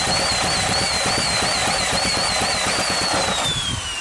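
Electric drill spinning a small petrol engine over by its flywheel nut: a high wavering motor whine over rapid knocking as the engine turns, without it firing. Near the end the drill is let go and its whine falls away. The engine won't start because its flywheel key has sheared.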